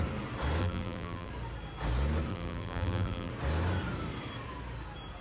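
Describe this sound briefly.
Caterpillar 3406E diesel engine of a Kenworth T600 running, with a dash warning buzzer beeping repeatedly.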